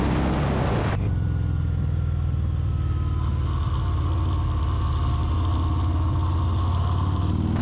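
Harley-Davidson Fat Bob's 114 cubic-inch Milwaukee-Eight V-twin under way on a test ride after a tune-up, with wind noise on the camera's microphone. The revs rise under acceleration, ease off to a steadier, quieter run about a second in, then rise again as it accelerates near the end.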